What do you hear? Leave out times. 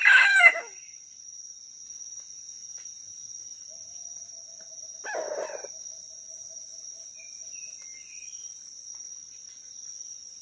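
Red junglefowl rooster crowing.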